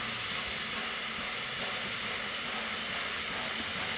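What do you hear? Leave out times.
Peppercorn A1 Pacific steam locomotive 60163 Tornado standing with its train, steam hissing steadily.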